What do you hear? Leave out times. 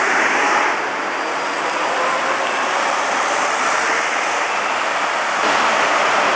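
Steady road traffic noise from cars and trucks driving past on a busy multi-lane street.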